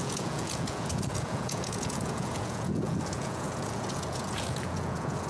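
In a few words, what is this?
ambient noise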